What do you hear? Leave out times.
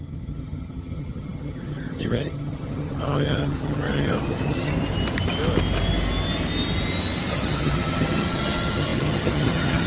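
Airbus helicopter's turbine engine starting up.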